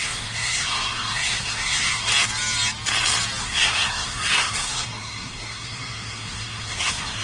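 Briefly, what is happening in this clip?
Electric nail drill (e-file) with a sanding band bit filing gel off a long press-on nail. The motor runs with a steady hum, and its whine dips and rises in pitch as the bit is pressed to the nail and eased off.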